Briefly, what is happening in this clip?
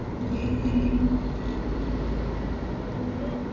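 Car driving, heard from inside the cabin.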